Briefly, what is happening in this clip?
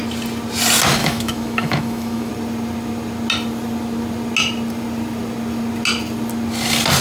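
A butter knife clinking and scraping against a glass baking dish while it swirls a cream cheese topping into brownie batter: about ten short, irregular clinks, over a steady background hum.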